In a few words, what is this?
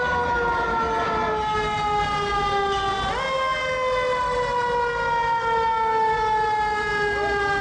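fire siren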